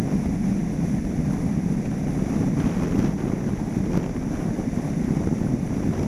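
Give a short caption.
Steady rush of wind buffeting the microphone of a camera mounted on the roof of a moving car, mixed with the car's road and tyre noise.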